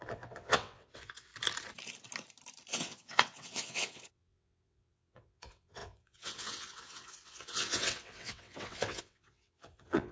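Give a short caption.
Chicken pieces sizzling in a rectangular pan as their sauce reduces, stirred with chopsticks.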